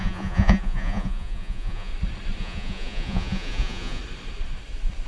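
Wind buffeting the microphone over the steady wash of small waves breaking on the beach, with a few short splashes in the shallows in the first second or so.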